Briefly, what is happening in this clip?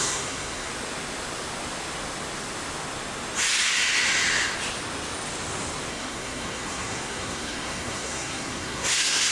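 Trains at a station platform.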